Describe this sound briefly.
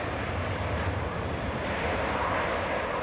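Airbus A330's twin jet engines spooling up to takeoff power.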